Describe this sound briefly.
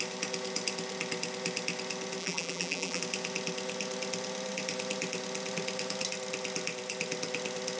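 Singer 201 sewing machine running at a steady speed, stitching through a folded terry towel.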